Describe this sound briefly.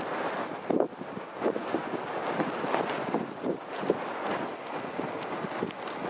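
Footsteps crunching through snow at a walking pace, a steady run of soft impacts, with wind on the microphone.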